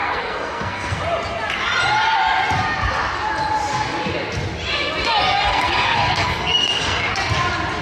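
Girls' voices calling out in an echoing gymnasium, with a few sharp knocks of a ball bouncing on the hardwood floor.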